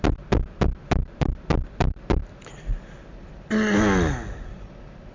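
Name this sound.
microphone taps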